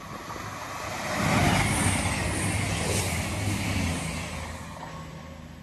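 CrossCountry Super Voyager diesel train passing through the station at speed without stopping: the hum of its diesel engines and the rush of the train swell about half a second in, stay loud for about three seconds, then fade away.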